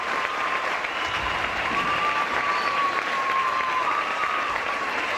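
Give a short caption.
Large audience applauding steadily, with a few drawn-out high tones over the clapping.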